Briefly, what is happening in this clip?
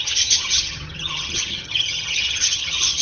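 A flock of budgerigars chattering continuously: many quick overlapping chirps, warbles and squawks.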